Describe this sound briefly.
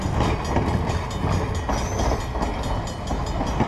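Steam locomotive No. 40 and its passenger coaches passing close by, wheels clicking rhythmically over the rail joints.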